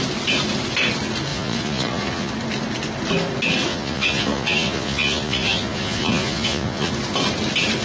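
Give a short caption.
Eggs sizzling in hot oil in a wok while a metal spatula scrapes and taps against the pan, scrambling them, with frequent short scrapes over a steady sizzle.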